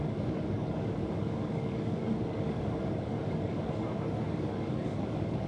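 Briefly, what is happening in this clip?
Boeing 777-200ER cabin noise on final approach, heard beside the wing-mounted GE90 engine: a steady rumble of engine and rushing air with a faint steady hum underneath.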